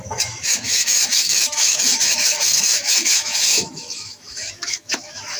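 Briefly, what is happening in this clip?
Irregular scraping and rubbing as thick mango pulp is emptied from a jug into a steel cooking pot.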